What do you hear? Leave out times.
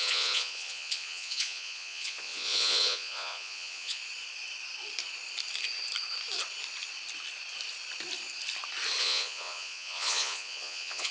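Close-up mouth sounds of a person eating braised pork trotter and rice by hand: biting and wet chewing, with some crunching, in short irregular bursts over a steady faint high hum.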